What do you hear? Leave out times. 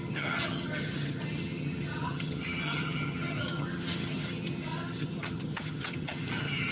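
A steady low hum runs throughout under faint, indistinct voices. A few sharp metallic clicks and taps come from hand work on the rear axle hub's bolts and retainer plate.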